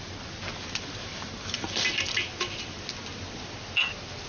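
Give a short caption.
Whole spices and dried red chillies dropped into hot oil in a steel wok over a wood fire, sizzling and crackling in short spurts, with a few sharp clicks as pieces hit the pan.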